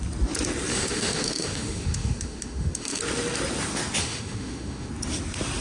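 Spinning reel being wound in against a hooked carp, giving scattered light clicks and rattles with clothing rustle, after a single knock right at the start.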